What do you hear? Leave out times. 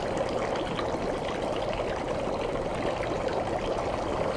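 Steady, gentle flowing water: a bath water ambience.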